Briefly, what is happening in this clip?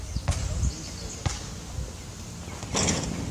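Basketball bouncing and hitting on a hard outdoor court.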